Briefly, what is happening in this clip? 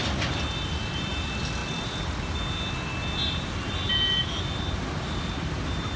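Dense mixed city traffic of motorcycles, cars, trucks and auto-rickshaws running steadily through a roundabout, with a low engine rumble throughout. Vehicle horns honk several times, and a repeating high beep runs underneath.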